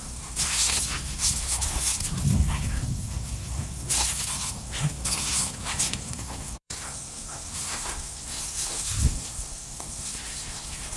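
Spray from a garden hose hissing and splashing on concrete in repeated bursts as dogs jump and snap at the stream, with short dog vocal sounds now and then.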